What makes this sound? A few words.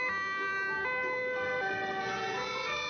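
siren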